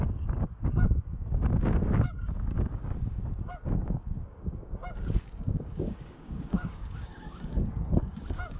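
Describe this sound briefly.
Geese honking repeatedly in short calls, over low wind rumble on the microphone.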